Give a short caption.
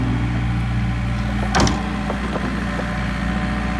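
Takeuchi TB153FR mini excavator's diesel engine running steadily, the note rising and falling as the machine tracks and works its boom and bucket.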